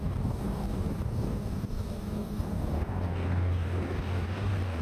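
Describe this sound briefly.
3DR Solo quadcopter's motors and propellers buzzing steadily, wavering slightly in pitch as it manoeuvres.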